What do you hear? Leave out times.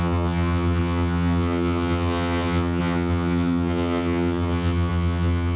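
Dennis Trident 2 double-decker bus heard from inside the saloon while driving.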